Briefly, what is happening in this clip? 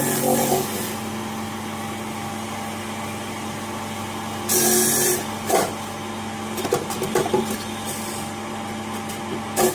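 Small electric cassava grater running with a steady motor hum, with rasping bursts as cassava is pressed down onto the spinning grater.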